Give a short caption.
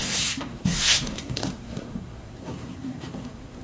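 A 0.5 mm gel pen writing on a paper test card.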